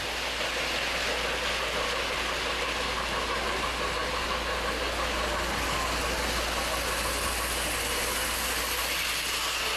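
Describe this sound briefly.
O-scale model trains running on a layout: a steady rolling rumble of wheels on track, with a constant low hum underneath.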